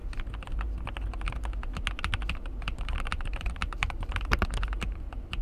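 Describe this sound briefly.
Typing on a Jingzao Q1 mechanical keyboard with Hourun Zhou switches: a steady stream of keystrokes.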